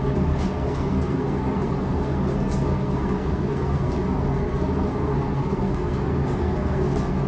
Avram Iancu Square, Cluj-Napoca, Rumänien - Cluj, orthodox cathedral, candel room
Inside the orthodox church in a narrrow cave like hallway, with candels in waterbassins. The sounds of the candles and a permanent ventilation hum.
international city scapes - topographic field recordings and social ambiences